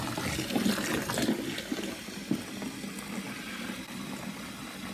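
Kitchen faucet running hot water into a plastic cooler of water, a steady pouring splash. It is louder and more uneven for the first second or so, then settles into a quieter, even stream, with a single knock about halfway.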